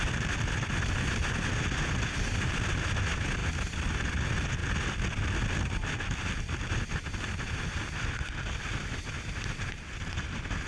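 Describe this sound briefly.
RIB boat under way on open water: its engine running under wind buffeting the microphone and water rushing along the hull.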